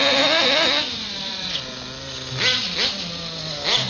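Kyosho Mad Force nitro RC monster truck's two-stroke glow engine revving under throttle: high and wavering for about the first second, easing back, then three short revs in the second half.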